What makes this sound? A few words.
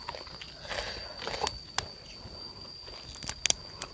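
chewing, tearing vegetables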